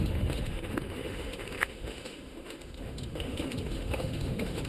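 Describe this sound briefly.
Rumbling ride noise of a mountain bike on a dirt trail, picked up by a helmet-mounted camera: tyre and frame rattle with buffeting on the microphone.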